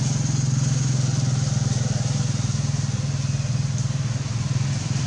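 A small engine running steadily, a low drone with a fast, even pulse.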